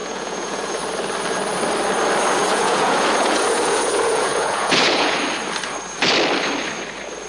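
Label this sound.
gunshot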